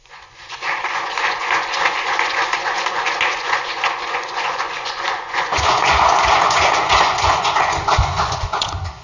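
Audience applauding, starting about half a second in, growing louder around the middle and dying away near the end.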